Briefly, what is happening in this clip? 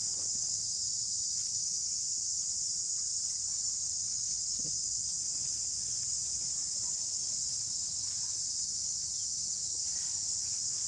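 Insects droning in a continuous shrill chorus, a high, even sound that never breaks.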